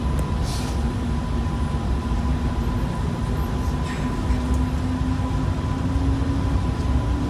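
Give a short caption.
Tram running along its track, heard from inside: a steady low rumble of wheels on rail with a faint steady whine.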